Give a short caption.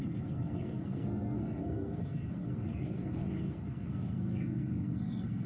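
Birds chirping and calling over a steady low rumble.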